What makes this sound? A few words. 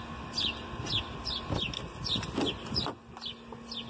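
birds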